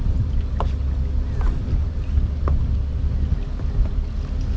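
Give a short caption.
Sailboat's inboard engine running steadily as the boat motors along, with some wind on the microphone.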